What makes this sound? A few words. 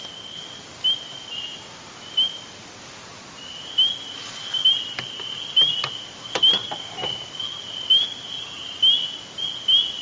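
animal calls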